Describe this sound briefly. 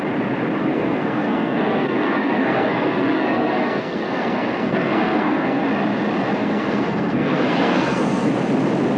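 Ballistic missiles launching from their silos: a continuous rushing rocket-exhaust rumble.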